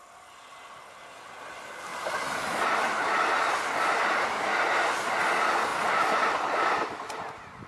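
Kintetsu limited express electric train passing close by. It builds as it approaches and is loud for about four seconds, with an even, rhythmic clatter of wheels over the rail joints, then fades near the end.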